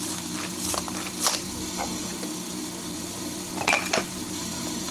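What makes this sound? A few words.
packaging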